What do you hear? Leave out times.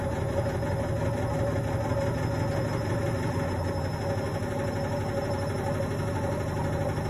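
Indesit front-loading washing machine running with a steady hum.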